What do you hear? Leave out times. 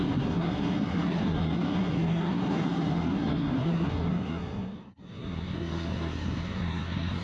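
Piaggio P.180 Avanti II's twin Pratt & Whitney PT6A turboprops with pusher propellers running at taxi power.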